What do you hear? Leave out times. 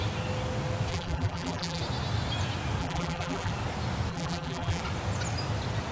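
Outdoor ambience of birds chirping and calling, with many short, scattered calls over a steady low rumble.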